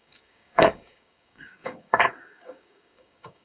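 Sharp metallic clicks and knocks from a steel AUBI window-fitting gearbox being handled with combination pliers, and the pliers set down on the bench. The loudest knock comes about half a second in, a quick pair around one and a half seconds in, then a couple of lighter taps.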